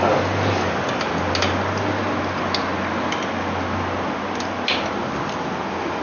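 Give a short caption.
Scattered light metallic clicks at irregular intervals, from a wrench working the bolt off an electrical lead on the starter, over a steady low hum.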